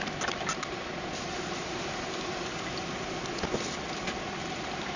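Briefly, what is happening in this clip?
Tempura deep-frying in a pot of hot oil.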